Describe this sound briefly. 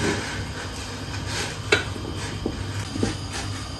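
Dishes and utensils being handled: scattered light clinks and knocks.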